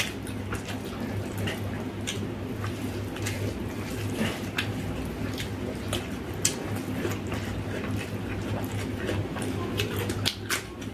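Eating sounds: irregular wet clicks and smacks of fingers mixing rice with omelette curry gravy and of mouths chewing, over a steady low hum.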